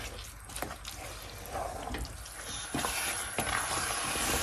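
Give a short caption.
Tomato stew base for jollof rice sizzling and spitting in a pot as a wooden spoon stirs raw washed rice through it, with scrapes and knocks of the spoon.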